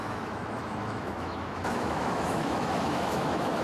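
Steady street traffic noise from passing road vehicles, a little louder from about one and a half seconds in.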